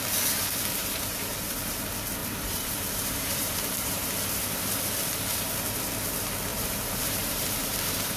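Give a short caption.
Beef mince patty sizzling steadily in a hot non-stick frying pan as it is pressed flat.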